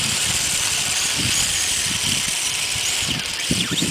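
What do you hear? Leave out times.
RC drift car's motor whining, its pitch rising and falling again and again as the car is driven and slid, with tyres squealing on asphalt.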